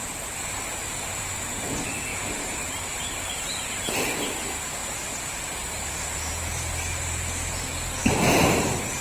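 Steady background hiss with a faint high-pitched whine, a brief soft sound about halfway, and a sudden louder sound lasting under a second near the end.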